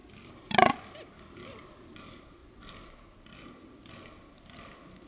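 Fallow buck grunting in the rut: two short, loud grunts, one right at the start and another about half a second in.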